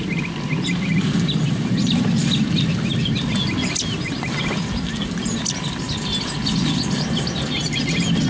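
Small birds chirping and trilling, many short calls throughout, over a steady low background rumble; a single sharp click about four seconds in.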